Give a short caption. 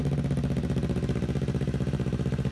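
2018 Kawasaki Ninja 400's parallel-twin engine, just started, idling steadily.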